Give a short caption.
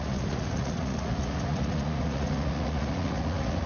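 Galloping Goose #7 rail motorcar running along narrow-gauge track, heard from on board at the front: a steady engine and running noise.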